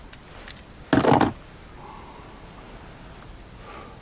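A brief cluster of sharp clicks and knocks about a second in, from an object being handled inside a car's cabin, against quiet interior room tone.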